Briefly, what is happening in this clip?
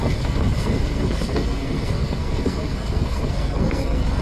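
Wind buffeting the microphone in a steady low rumble.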